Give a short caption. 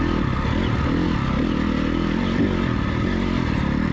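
Honda CRF250R dirt bike's single-cylinder four-stroke engine running under way, its revs rising and falling again and again with the throttle.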